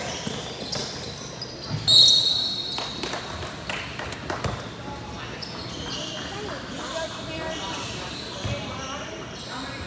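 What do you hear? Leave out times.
Basketball game in a large reverberant hall: a ball bouncing on the tile court amid players' and spectators' voices.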